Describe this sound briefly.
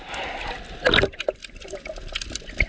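Muffled water rushing and gurgling around a camera held underwater, rising and falling in irregular surges.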